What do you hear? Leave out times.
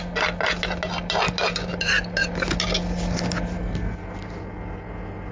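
Spoon stirring thick dal in a cooking pot.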